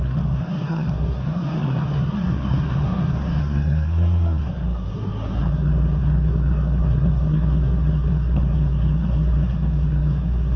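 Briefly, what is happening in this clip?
Cold start of a 1973 Porsche 911S's original 2.4-litre air-cooled flat-six on Weber carburettors: a few sharp clicks.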